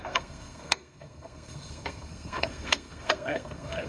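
Metal clicks and knocks, about five of them, as flexible stainless-steel hoses are handled and their threaded union fittings are pushed together and snugged by hand, over a low steady hum.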